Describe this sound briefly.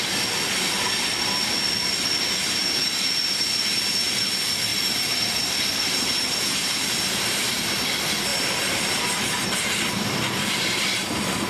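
Two freight trains of tank cars rolling past each other through a curve, steel wheels rumbling on the rails. The wheel flanges squeal against the rails in thin, steady high tones that come and go.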